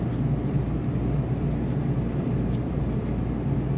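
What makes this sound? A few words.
clink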